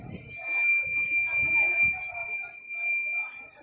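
Public-address microphone feedback: one steady high-pitched squeal held for nearly four seconds, cutting off just before the end, over people talking.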